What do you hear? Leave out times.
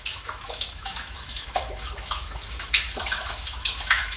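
Water dripping and splashing back down a well shaft as a submersible drainage pump is hauled up out of it on its rope.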